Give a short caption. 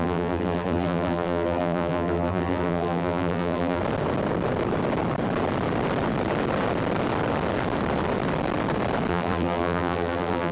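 Steady wind noise buffeting the microphone of a handlebar-mounted camera, over the inline-four engine of a 1991 Suzuki GSX750F Katana motorcycle running at road speed.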